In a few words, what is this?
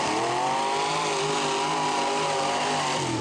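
truck engine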